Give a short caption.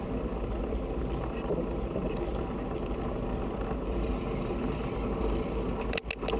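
Mountain bike rolling across a wooden plank footbridge: a steady rumble of tyres over the boards, with wind rumble on the bike-mounted camera's microphone.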